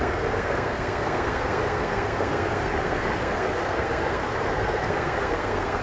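Steady rushing of running water from a spring meltwater stream, an even hiss with no changes.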